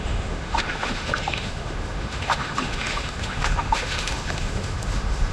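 Hands scooping water from a shallow creek: a run of small, scattered splashes and trickles as the water is lifted and runs back off the hands.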